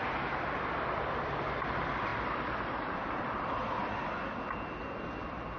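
A plains zebra grazing: two sharp snaps of grass being bitten off, about one and a half and four and a half seconds in, over a steady outdoor rush of noise.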